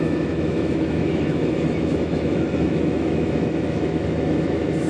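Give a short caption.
Airliner cabin noise in flight: the steady low rumble of jet engines and rushing air, with a faint high engine whine running through it.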